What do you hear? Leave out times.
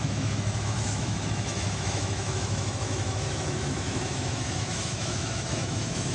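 Freight train passing close by: diesel locomotives and a long string of boxcars and double-stacked container cars rolling on steel wheels over the rails, a steady, loud rumble.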